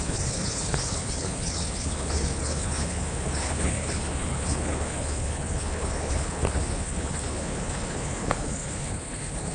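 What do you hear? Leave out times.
Pool water sloshing and churning as a bathing Indian elephant rolls submerged in it, over a steady high-pitched insect drone.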